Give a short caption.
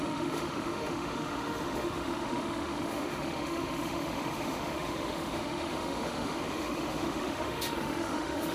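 A 2006 Summit 24 x 120 engine lathe running under power, with a steady whine from its headstock gearing and a few sharp clicks.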